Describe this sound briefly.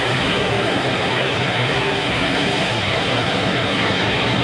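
Steam-hauled passenger train, LNER A1 Pacific 60163 Tornado and its coaches, passing through a station.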